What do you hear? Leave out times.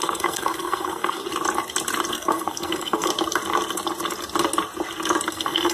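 Hot cinnamon tea poured from a pot into a Melitta coffee filter cone, the liquid splashing and trickling steadily through the filter into the container below.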